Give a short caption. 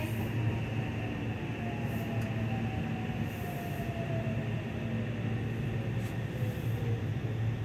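Yokohama Municipal Subway 3000R-series train heard from inside a motor car, slowing as it runs into a station: a steady low rumble of the running gear.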